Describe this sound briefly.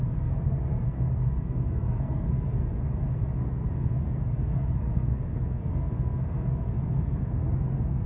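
ICNG electric intercity train running at a steady speed: an even, heavy low rumble with faint steady tones above it.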